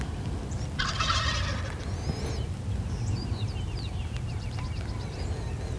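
Rio Grande wild turkey gobbler gobbling once, about half a second in, at a distance. Faint high chirps and a quick trill follow it.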